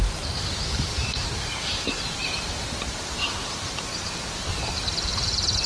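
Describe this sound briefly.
Outdoor birdsong: faint scattered chirps.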